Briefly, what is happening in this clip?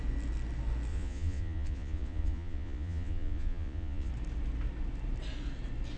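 Metro-North M7 electric multiple-unit train running, heard from inside the passenger car.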